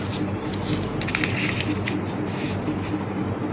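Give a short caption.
A square sheet of origami paper being folded and creased by hand, rustling and rubbing against the board in irregular crinkles.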